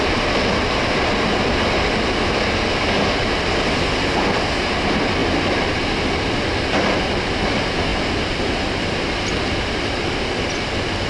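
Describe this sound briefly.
Nose Electric Railway 1700 series electric train running along the line, a steady rumble of wheels on rail and running gear heard from inside the front car.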